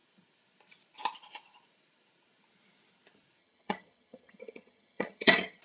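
Metal kitchen clinks and knocks: a knife scraping tomato paste from a small can, the emptied can set down on the stovetop, and a louder clank against the soup pot near the end. The sounds come as a few short, separate strikes, one with a brief metallic ring.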